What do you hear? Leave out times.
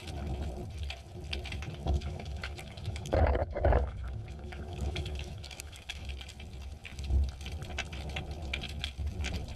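Underwater camera sound: an uneven low rumble of water moving around the housing.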